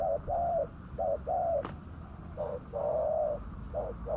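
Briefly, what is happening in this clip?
Spotted dove (tekukur) cooing steadily: a long run of short, low coos in quick groups, the call of a decoy dove used to lure wild spotted doves.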